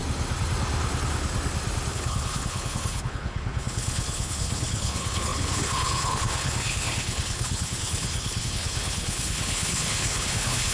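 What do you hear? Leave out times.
An aerosol can of chain lube hissing as it is sprayed onto a Royal Enfield Classic 350's drive chain.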